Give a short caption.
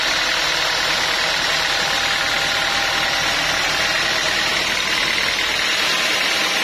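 Band sawmill machinery running steadily.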